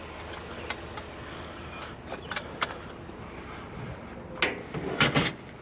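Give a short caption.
Stack of thin sheet-metal pieces rattling and clanking as it is pulled from the pile and carried.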